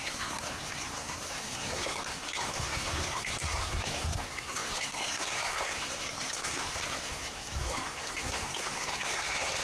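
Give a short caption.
Shallow tidal river water trickling and lapping over a gravel bank, with many small irregular drips and splashes.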